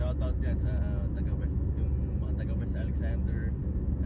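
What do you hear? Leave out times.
Steady low road and engine rumble inside a moving car's cabin.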